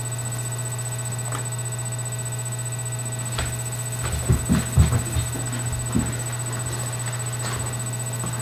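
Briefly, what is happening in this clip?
Large dog (a Bouvier des Flandres) chewing treats and shifting about.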